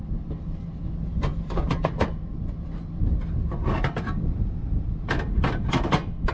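Car engine idling with a steady low rumble, keeping the battery charged while it runs a 12-volt camp light. Over it come scattered sharp knocks and clacks, in small clusters.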